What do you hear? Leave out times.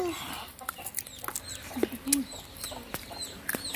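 Chickens clucking.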